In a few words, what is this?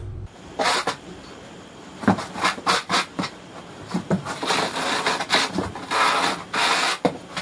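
trowel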